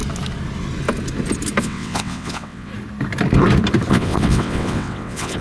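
Light clicking and rattling inside a car cabin, over the car's low running hum.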